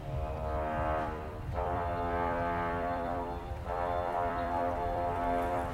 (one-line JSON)
{"title": "UCSB 22 Parking Lot, Santa Barbara, CA 93117美国 - Instrument Playing In Front Of School Parking Lot by Peixuan Liu", "date": "2019-10-18 15:20:00", "description": "Every time when I walk pass the passing lot, there are instruments playing. This time is the horn sound, with the bicycle, skateboards, people talking, and gull sound.", "latitude": "34.41", "longitude": "-119.85", "altitude": "17", "timezone": "America/Los_Angeles"}